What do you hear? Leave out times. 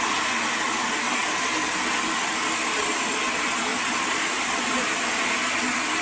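Electric motors and circular saws of an aerated-concrete cutting line running steadily through a gas-concrete block: a dense, hissing cutting noise with a constant whine.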